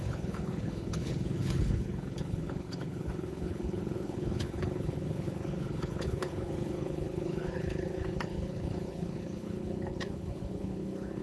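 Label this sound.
motorcycle engine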